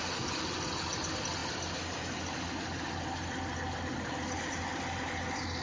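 Jeep Grand Cherokee engine idling steadily with the radiator cap off, still warming up with the thermostat closed.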